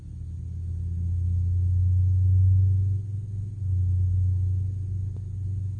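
Low, droning rumble of a car heard from inside, swelling to its loudest about two seconds in, dipping briefly and going on.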